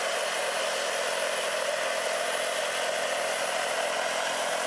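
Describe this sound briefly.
Turbine engine and rotors of a large radio-controlled scale Eurocopter EC-120 B helicopter, running with a steady high whine over a broad rushing noise.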